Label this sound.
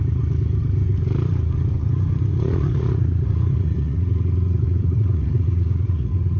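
dirt bike engine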